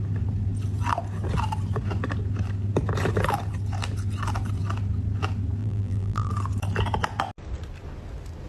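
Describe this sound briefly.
Hard ice being bitten and chewed: a run of sharp, crisp crunches over a steady low hum.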